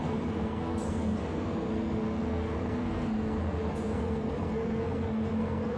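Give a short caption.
A live drone and noise-rock band playing loud: heavily distorted guitars and bass hold a droning chord.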